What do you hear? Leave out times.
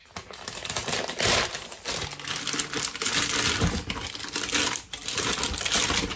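A plastic zip bag crinkling and rustling as it is handled, with small clicks and knocks of kitchenware.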